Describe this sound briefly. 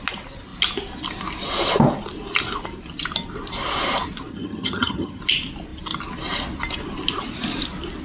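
Close-up eating sounds of spicy meatball soup: wet chewing and biting of meatballs and beef with many small mouth clicks.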